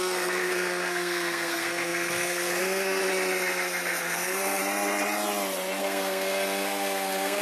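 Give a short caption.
Homemade battery-powered robot lawn mower running with its cutter on.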